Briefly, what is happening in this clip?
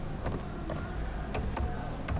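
Computer keyboard being typed on: about a dozen separate key clicks at an uneven pace, over a low steady hum.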